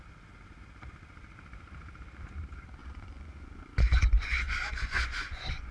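Motorcycle engine idling with a steady low rumble. About four seconds in, a loud, rough buffeting on the microphone starts suddenly and lasts under two seconds.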